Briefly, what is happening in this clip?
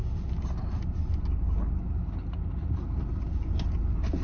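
Steady low hum of a parked car's idling engine heard inside the cabin, with a man chewing a taquito and a couple of faint small clicks.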